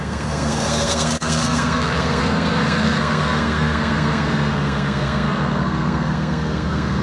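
Several MotoAmerica Twins Cup race bikes' twin-cylinder engines running at low, fairly steady revs as the pack rides slowly by, many engine tones overlapping and drifting gently in pitch. The slow pace is taken for red-flag conditions.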